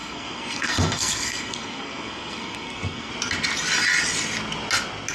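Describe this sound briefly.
Metal fork scraping and clinking against a ceramic plate as the last of the spaghetti and sauce is gathered up, in scattered short scrapes and clicks.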